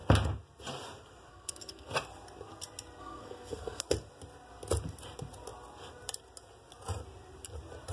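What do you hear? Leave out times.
Handling and tool noise on a leather work boot being worked to get its sole off: irregular clicks, knocks and scraping.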